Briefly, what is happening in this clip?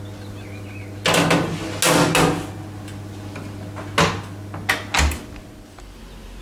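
Wall oven door opened and a baking tray of meringue slid in: several sharp knocks and metal clatters.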